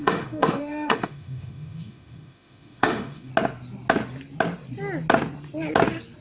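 Cleaver chopping meat on a round wooden chopping block: a dozen or so sharp single strokes about half a second apart, with a pause of nearly two seconds about a second in.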